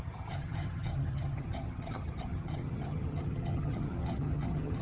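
Baby monkey sucking on a milk bottle: a regular clicking of sucks, about four a second, over a low steady hum that grows louder toward the end.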